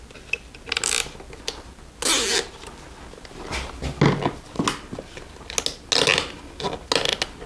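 Nylon cable tie being pulled through its ratchet in several short zipping strokes, with a few sharp plastic clicks, as it is drawn tight to fasten a wire to the motorcycle's subframe.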